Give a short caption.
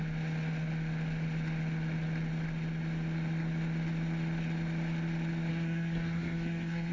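Motorcycle engine running at cruising speed.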